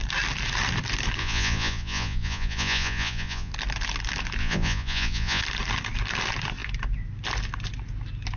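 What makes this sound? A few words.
plastic bag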